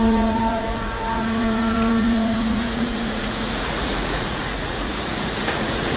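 Steady rush of wind and surf, with a single-pitched horn sounding for about three and a half seconds, briefly dipping about half a second in. The rush breaks off abruptly near the end.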